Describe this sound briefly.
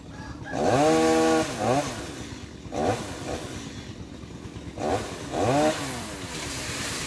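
Chainsaw idling, revved briefly.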